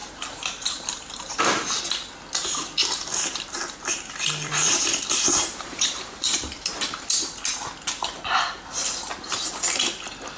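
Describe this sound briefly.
Close-miked chewing and mouth-smacking of two people eating sea snail meat: wet, irregular clicks and crackles.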